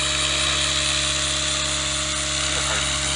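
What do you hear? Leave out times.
Align T-Rex 700E electric RC helicopter in flight, its electric motor and spinning rotors giving a steady whine.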